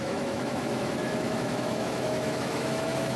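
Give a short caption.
Scania L94 single-decker bus with a ZF automatic gearbox, heard from inside the saloon while driving: the engine runs with a whine whose pitch rises steadily as the bus gathers speed.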